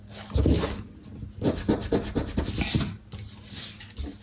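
Pencil drawing on paper: a run of short scratchy strokes, with a soft knock about half a second in and another near three seconds.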